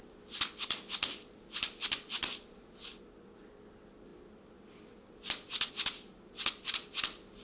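Plastic spice jar of dry spices shaken as a homemade shaker, making short crisp rattles. It plays the rhythm apple, pear, apple, pear, about six shakes, twice over with a pause between.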